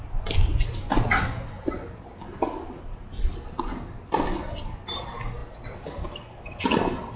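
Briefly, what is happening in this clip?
Tennis rally on a hard court: racket strings striking the ball and the ball bouncing off the court.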